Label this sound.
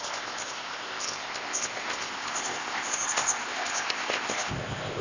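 stream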